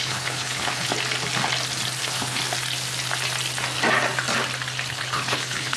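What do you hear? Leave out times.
Breadcrumb-coated swordtip squid (calamari) deep-frying in hot oil.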